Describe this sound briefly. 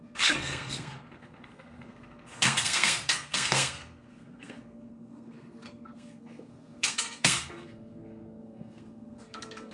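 Steel round rod being handled on a steel-topped workbench and in a bench vise: metal clanks and scraping.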